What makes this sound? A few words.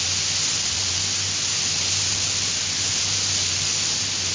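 recording hiss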